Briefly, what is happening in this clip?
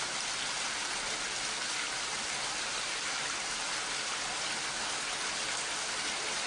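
Steady rain falling, an even continuous hiss with no letup.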